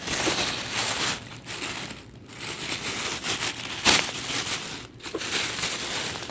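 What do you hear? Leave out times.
Tissue paper being crumpled and rustled by hand.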